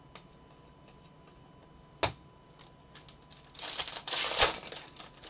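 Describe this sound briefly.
A few sharp clicks of trading cards and a plastic card holder being handled.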